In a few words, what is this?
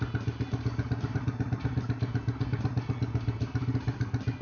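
motorcycle engine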